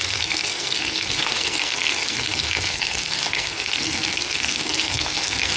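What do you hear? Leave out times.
Beef köfte patties frying in oil in a pan: a steady sizzle with fine crackling. The patties are browned and nearly done.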